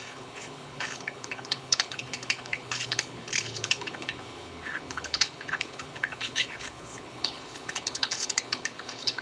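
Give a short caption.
Budgerigar making rapid, irregular clicks and pops with a few brief chirps: beatbox-like chatter the bird has picked up from human beatboxers.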